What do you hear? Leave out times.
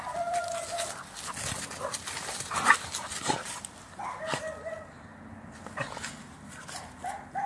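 Two dogs play-fighting, giving short vocal calls now and then, with scuffling and knocks from their bodies and paws on the grass.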